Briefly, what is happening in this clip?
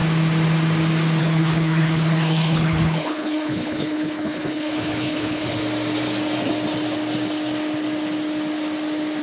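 Steady hum of a running electric machine, like a workshop fan.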